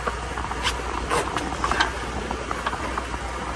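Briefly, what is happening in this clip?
Low steady drone of the sportfishing boat's engine running, under wind and sea noise, with scattered faint clicks.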